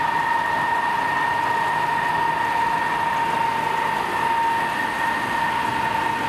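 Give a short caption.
FERMAT WRF 150 CNC horizontal boring machine deep-drilling steel with an indexable-insert U-drill, coolant spraying at the cut.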